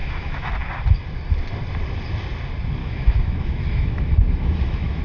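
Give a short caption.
Wind buffeting the microphone over the steady low rumble of a sport-fishing boat under way, with water rushing along the hull and a few sharp thumps.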